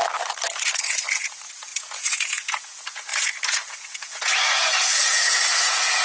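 Keys jangling with scattered clicks, then about four and a half seconds in the van's engine starts and keeps running with a steady, slowly building sound.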